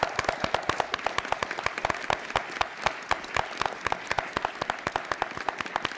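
Audience applauding: many people clapping steadily and densely.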